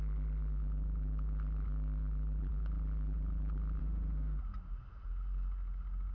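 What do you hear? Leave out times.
Motorboat engine running steadily at speed.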